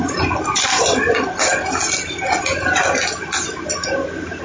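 Metal spatula tapping and scraping on a large flat griddle (tawa) as egg parathas fry, in a series of irregular metallic clicks and scrapes.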